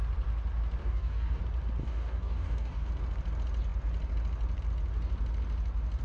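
Wind rumbling on the microphone over the low running of a Ferromex diesel locomotive in the distance, moving away.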